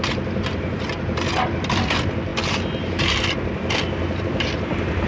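Engine of the concrete mixer and hoist running steadily, with many short scraping rattles of wet concrete and gravel being tipped and worked.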